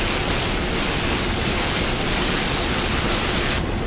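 Circular saw crosscutting the end of an oak bar top, mixed low and heard as a steady hiss of cutting noise without a clear motor whine. The sound changes abruptly just before the end.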